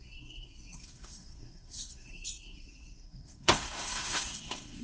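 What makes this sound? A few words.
vegetation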